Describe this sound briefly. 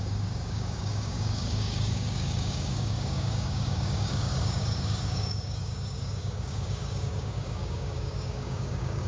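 GE diesel freight locomotives approaching on a CSX line, their engine rumble growing steadily louder.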